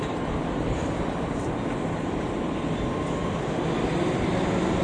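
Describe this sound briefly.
Steady low mechanical rumble of distant machinery.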